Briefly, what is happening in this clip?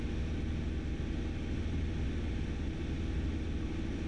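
Piston engine and propeller of a single-engine light aircraft in cruise, heard inside the cabin as a loud, steady drone.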